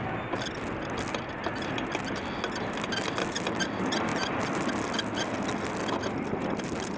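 Bicycle riding picked up by a helmet camera: a steady rush of wind and road noise with frequent small clicks and rattles.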